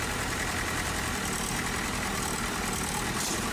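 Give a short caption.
Heavy diesel engine of earthmoving machinery running steadily at an even speed, with a few short clicks.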